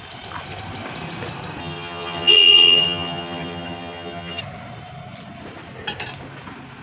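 A vehicle horn sounds once, a short steady toot of about half a second, about two and a half seconds in, over faint clicks and mouth sounds of someone eating rice by hand.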